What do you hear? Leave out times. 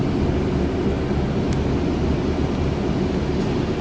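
Scania Citywide LF city bus heard from inside the passenger cabin: a steady low engine and running drone, with a few faint rattling ticks.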